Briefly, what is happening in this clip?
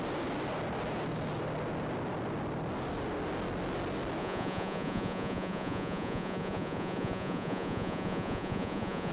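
Husqvarna Vitpilen 701's single-cylinder engine running at road speed, mixed with heavy wind noise on the microphone.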